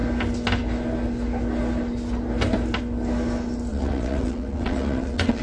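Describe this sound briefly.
Basting brush dabbing barbecue sauce onto chicken wings on a wire baking rack, giving small irregular clicks and taps against the rack and pan, over a steady low hum.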